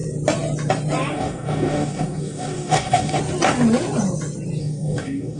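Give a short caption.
A spatula scraping and tapping against the ridged nonstick plate of a George Foreman grill as it is worked under a grilled cheese sandwich and lifts it. There are a few light clicks.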